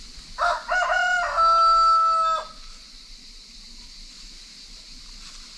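A rooster crows once: a few short rising notes, then a long held final note, about two seconds in all.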